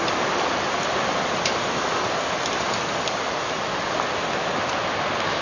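Wind blowing through trees, a steady even hiss with a few faint ticks.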